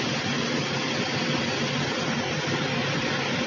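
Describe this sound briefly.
Pressure washer jet hissing steadily as it sprays water onto an air conditioner's indoor coil, with the even hum of the washer's motor and pump underneath.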